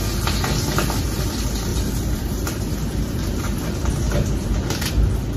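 Oil sizzling faintly in a skillet where rolled potato tacos are frying, with a few light clicks as metal tongs lift them out.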